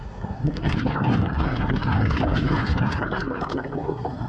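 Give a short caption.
Scuba diver breathing through a regulator underwater.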